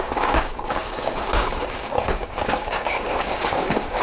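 Cardboard shipping box being torn open and handled by hand: paper and cardboard rustling and scraping, with several dull knocks as the box is pushed and the flaps are pulled back.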